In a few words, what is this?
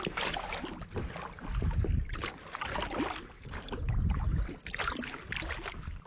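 kayak paddle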